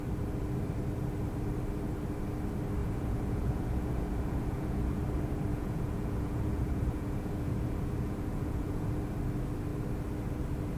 Lądowisko przy USK we Wrocławiu, Borowska, Wrocław, Polska - Covid-19 Pandemia
Uniwersytecki Szpital Kliniczny im. Jana Mikulicza-Radeckiego we Wrocławiu
12 April 2020, 15:10